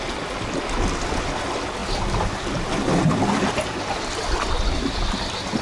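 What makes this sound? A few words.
waves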